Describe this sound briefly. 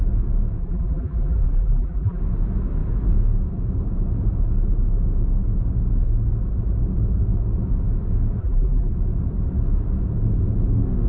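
Steady in-cabin road noise of a 2018 Perodua Alza cruising at highway speed: a low, even rumble of tyres and engine through the car's body.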